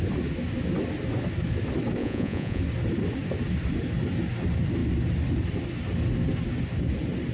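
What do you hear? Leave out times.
Twin-engine widebody jet airliner's engines giving a steady, deep rumble as it lines up and spools up for its takeoff roll.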